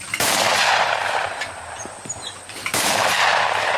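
Two shotgun shots at clay targets, about two and a half seconds apart, each trailing off in a short echo.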